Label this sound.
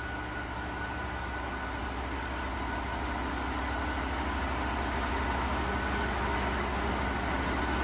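diesel locomotive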